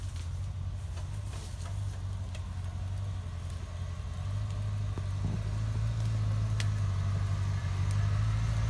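Land Rover engine running at low, steady revs as the vehicle crawls off-road. Its pitch rises slightly about halfway through and it grows louder as it approaches.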